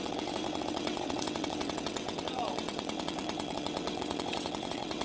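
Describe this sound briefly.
Husqvarna 550 XPG two-stroke chainsaw cutting through a tree trunk.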